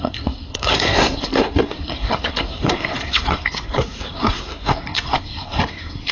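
Close-up eating of green papaya salad: chewing and crunching with sharp wet mouth clicks, a few each second, and a denser crunch about half a second in.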